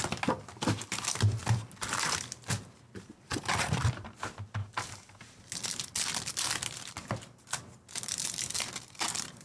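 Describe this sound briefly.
Foil wrappers of Topps Chrome trading card packs being torn open and crinkled by hand, in repeated bursts of tearing and rustling with short pauses between.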